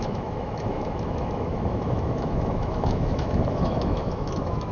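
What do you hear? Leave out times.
A golf cart driving along a paved cart path, heard from a camera mounted on the cart: steady rumble and rattle from the ride, with scattered clicks.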